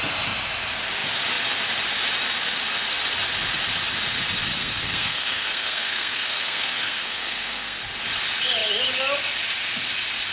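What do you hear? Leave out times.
Steam hissing from the 1897 Soame steam cart's engine as it drives off, a loud, steady hiss.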